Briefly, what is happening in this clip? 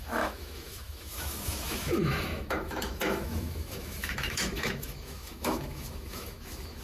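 Irregular clicks, taps and rustles of gloved hands working on a Honeywell zone valve head as it is taken off the valve body.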